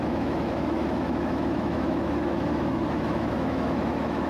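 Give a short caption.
Tractor-driven wheat thresher running steadily and loudly, with threshed grain pouring out of its outlet chute.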